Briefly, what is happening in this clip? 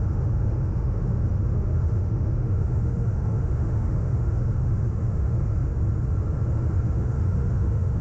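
Steady cabin noise inside a Boeing 777-236ER on descent: engine and airflow rumble with a thin steady high tone.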